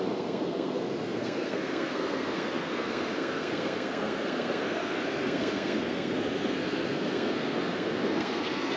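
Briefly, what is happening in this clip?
Ocean surf breaking and washing up the beach: a steady, even rush of noise.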